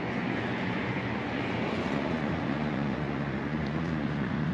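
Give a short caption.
Steady rushing noise of a bicycle ride, wind and tyres on pavement, with a low steady hum underneath.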